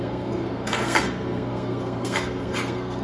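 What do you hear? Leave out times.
Spaghetti being served from a frying pan into a ceramic bowl.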